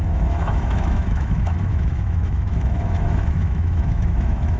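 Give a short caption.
Car at speed on an autocross course, heard from a camera mounted low beside a wheel: a heavy, steady wind and road rumble over an engine note that rises and falls as the car accelerates and slows between cones.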